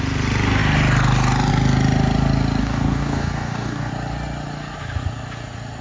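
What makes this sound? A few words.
vehicle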